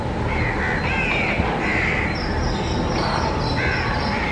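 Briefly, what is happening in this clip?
Crows cawing again and again.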